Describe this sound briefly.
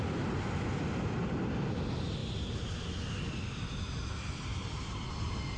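Twin jet engines of a MiG-29K running loud on a carrier deck just after landing.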